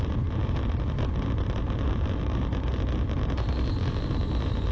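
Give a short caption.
Wind rushing steadily over a bike-mounted camera's microphone, with the rumble and small rattling clicks of a Specialized Roubaix SL2 road bike rolling over brick pavers.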